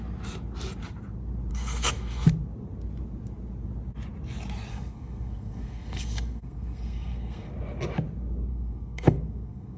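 Gloved hands handling rigid cardboard packaging: card inserts sliding and rustling in short bursts, with two sharp knocks about 2 and 9 seconds in, the second as the two halves of the box are brought shut.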